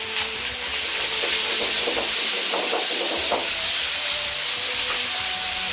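Ground beef, chopped onion and ginger sizzling steadily in a hot wok while being stirred, with a few sharp clicks and a run of scraping clicks against the pan about halfway through.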